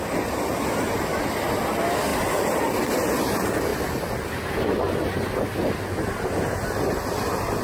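Small surf breaking and washing up on a sandy beach, swelling and easing, with wind on the microphone.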